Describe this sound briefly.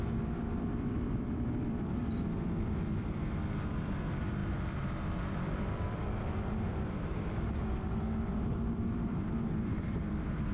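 Suzuki Raider 150 Fi's single-cylinder four-stroke engine running on the move, its pitch rising and falling several times, under a steady heavy rumble of wind on the microphone.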